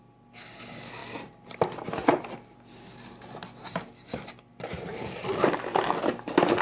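A cardboard mailer box being opened by hand: the cardboard lid and flaps scrape and rustle in irregular bursts, loudest around one and a half seconds in and again near the end.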